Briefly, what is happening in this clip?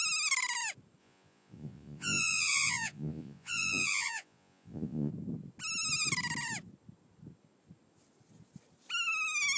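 Kea calling over and over.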